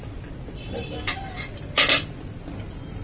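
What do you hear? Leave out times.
Metal forks clinking against ceramic plates while eating.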